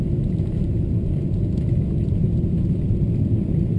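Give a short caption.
Steady low rumble of engine and airflow noise inside the cabin of a Boeing 777-200ER on final approach, with the flaps extended.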